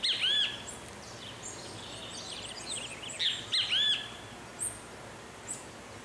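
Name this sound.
great kiskadee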